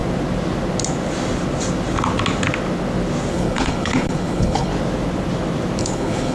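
Typing on a computer keyboard: short clusters of key clicks, a few keystrokes at a time, with pauses between them.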